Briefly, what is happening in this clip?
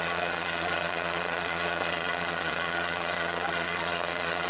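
Truck-mounted borewell drilling rig running steadily under load while drilling: the rig's engine and compressor drone with steady tones under a hammering rattle, as air blows water and slurry out of the borehole.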